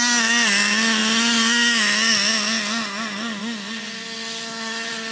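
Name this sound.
nitro RC engine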